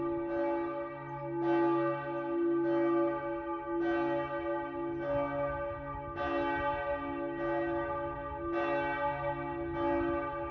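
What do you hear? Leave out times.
Several church bells in the tower ringing together in a full peal.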